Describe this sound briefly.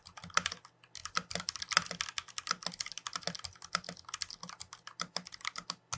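Fast, continuous typing on a modded Royal Kludge RK84 75% mechanical keyboard: a rapid stream of key clacks with a few brief pauses.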